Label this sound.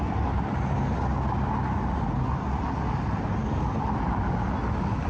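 road traffic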